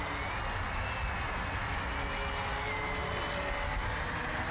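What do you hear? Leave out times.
Small electric aerobatic RC airplane, an E-flite Edge 540 QQ, in flight: the whine of its electric motor and propeller rises and falls in pitch as it manoeuvres, over a low steady rumble.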